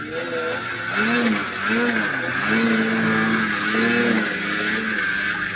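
Old Ski-Doo Formula Z snowmobile's two-stroke engine running under way through deep snow, its pitch rising and falling several times as the throttle is worked, over a steady rushing noise.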